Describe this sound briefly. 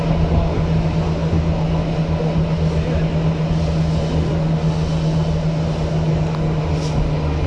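Inside a 1977 Stadtbahn light-rail car running on its rails, a steady rumble of wheels and running gear.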